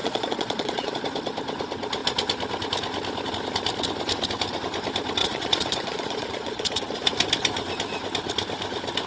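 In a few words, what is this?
boat engine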